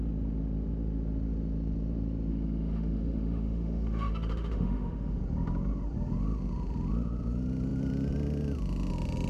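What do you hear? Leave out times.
A 2005 Yamaha R6's inline-four engine idling steadily, picked up by a camera mounted on the bike.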